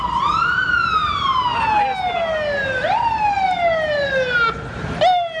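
Fire engine siren wailing: each cycle rises quickly and then falls slowly over about two seconds, repeating as the truck approaches and passes. A couple of sharp clicks come near the end.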